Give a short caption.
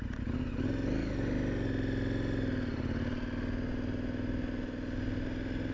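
KTM 1090 Adventure R's V-twin engine idling at a stop.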